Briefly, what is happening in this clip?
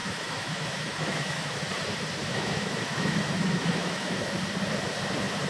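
Steady rushing hiss of water pouring from wall spouts into an indoor pool, with a faint steady whine on top. A swimmer's splashes come now and then.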